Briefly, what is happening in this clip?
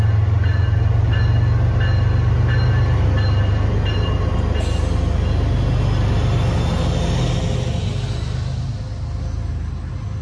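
MBTA commuter train led by an MPI HSP46 diesel locomotive arriving past the platform.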